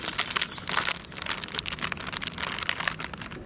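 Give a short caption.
All-purpose flour being poured from its packet into a steel bowl.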